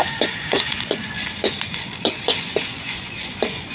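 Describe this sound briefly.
Steel ladle stirring and scraping dry fish around a steel wok, with irregular metallic clinks against the pan over a faint sizzle of frying.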